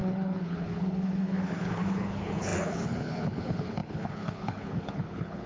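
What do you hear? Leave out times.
Historic racing cars' engines at full throttle on a circuit, loud throughout.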